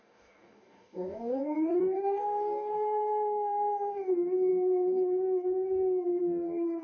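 Alaskan Malamute howling: one long, unbroken howl that starts about one and a half seconds in, rises in pitch and then holds steady, dipping slightly about halfway through.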